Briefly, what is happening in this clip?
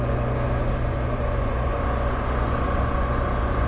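BMW GS motorcycle engine running under way, with steady wind and road noise.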